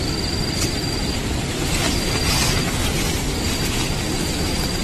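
An insect trilling at a steady high pitch in bouts about a second long, three times, over a faint even background hiss.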